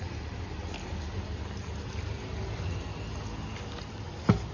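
Outdoor street ambience: a steady low rumble that cuts in after a split second of dead silence, with one sharp click about four seconds in.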